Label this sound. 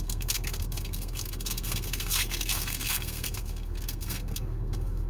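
foil wrapper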